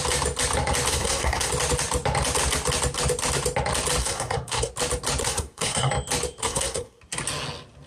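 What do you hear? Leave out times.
Keys of a 1949 Underwood Champion Finger Flite manual typewriter typed in a fast run.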